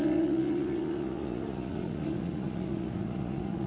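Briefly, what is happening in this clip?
Car engine and road noise heard inside the cabin at highway speed.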